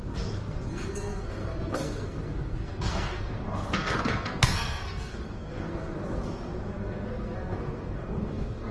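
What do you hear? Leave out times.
Gym room noise with indistinct voices, and scattered metallic clinks and knocks from a lat pulldown machine's weight stack.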